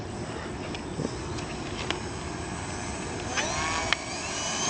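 Motor and three-bladed propeller of a radio-controlled model Cessna running low on the ground. About three and a half seconds in, a rising whine begins as the throttle opens for the takeoff run.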